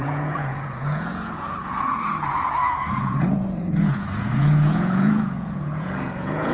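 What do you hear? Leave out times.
TVR Griffith 500's V8 revving hard and dropping back again and again as the car is slid through a cone course.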